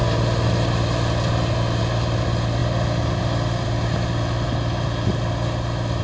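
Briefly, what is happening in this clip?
Claas Dominator 108 combine harvester running under load while harvesting corn: engine and threshing machinery make a steady, many-toned drone.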